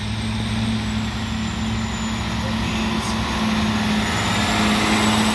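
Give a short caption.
Diesel semi truck pulling a weight-transfer sled under full load.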